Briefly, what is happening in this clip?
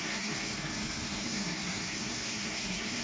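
Vegetable bubble washing machine running: water hissing from the spray-nozzle bar and air bubbles churning the tank water.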